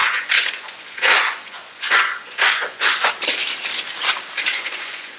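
Bubble wrap crinkling and rustling in short, irregular crackles as it is slit with a craft knife and turned over in the hands.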